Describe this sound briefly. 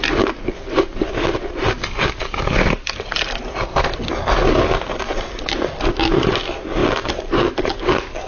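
Biting and chewing frosty, powdery ice crystals: a steady run of rapid crisp crunches as the frozen slab is bitten and chewed.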